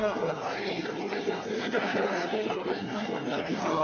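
Crowd chatter: many voices talking at once in an indistinct, steady murmur, the background of a crowded dance hall.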